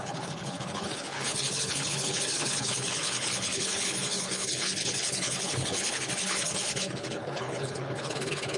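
Sandpaper rubbed back and forth by hand on the steel frame tube of a Honda CG125, a rapid scratchy rasp of strokes that grows louder about a second in and eases briefly near the end. The old black paint is being rubbed down ahead of repainting.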